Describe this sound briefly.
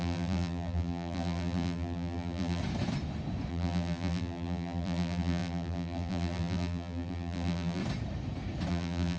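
Covered grain hopper cars of a freight train rolling past, a steady rumble of steel wheels on rail with a regular clickety-clack as the wheels cross rail joints.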